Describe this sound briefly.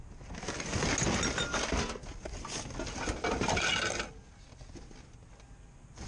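Junk being shifted around in a steel dumpster: items clatter and clink against each other in two long spells of rummaging.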